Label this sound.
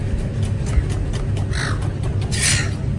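bird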